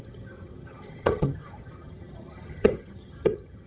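Four sharp knocks at uneven intervals: the blender jar tapping against the rim of the slow cooker's crock as thick puréed potato and coconut milk is emptied into it.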